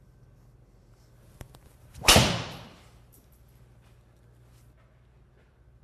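Tour Edge EXS 220 driver striking a teed golf ball about two seconds in: one loud, sharp crack of the clubhead hitting the ball, fading over about half a second.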